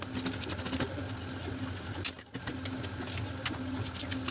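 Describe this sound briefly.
Knife blade scraping the scales off salted fish (fesikh) on a plastic cutting board: irregular short scrapes and clicks.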